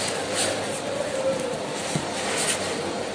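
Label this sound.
rustling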